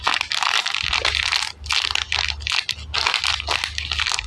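Clear plastic packaging bag crinkling and crackling as the mini squishy inside it is squeezed and turned in the hands, a dense run of irregular crackles.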